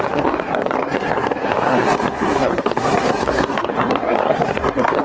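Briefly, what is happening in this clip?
Loud, unbroken barrage of many fireworks and firecrackers going off at once, a dense mass of bangs and crackles, with several thin whistles sliding down in pitch.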